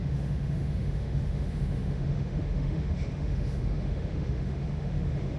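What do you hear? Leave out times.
GO Transit bilevel passenger train under way, heard from inside the coach: a steady low rumble of the running train and its wheels on the rails, with an even low hum.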